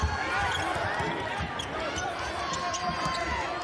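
Basketball dribbled on a hardwood court, a string of low thumps under the steady noise of an arena crowd.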